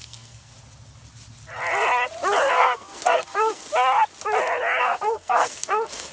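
Beagle hounds giving voice on a hunting run: from about two seconds in, a string of loud baying calls, some drawn-out bawls mixed with short chopped barks.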